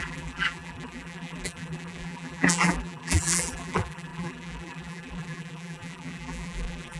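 Spice jars and a metal spoon being handled: a few sharp knocks and clinks as jars are set down and opened, the loudest about two and a half to three and a half seconds in, over a steady low kitchen hum.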